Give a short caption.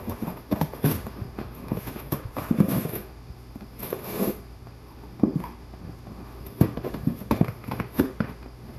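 Golden retriever chewing and tearing apart a cardboard cereal box: irregular rips and crinkles of cardboard, coming in quick clusters with short pauses between.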